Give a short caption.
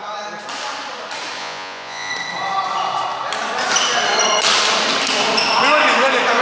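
Doubles badminton rally on an indoor court: rackets strike the shuttlecock with sharp cracks, and sports shoes squeak on the court floor, echoing in a large hall.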